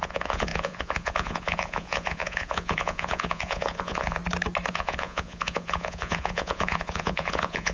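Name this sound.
computer keyboard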